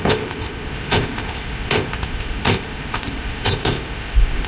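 Computer mouse button clicked repeatedly: faint, sharp single clicks roughly a second apart.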